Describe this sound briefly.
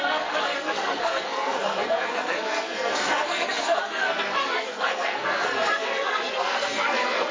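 Crowd chatter: many people talking over one another at once, a steady hubbub filling a crowded room.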